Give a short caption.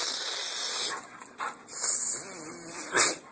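A dog huffing and snuffling right at the microphone in breathy bursts.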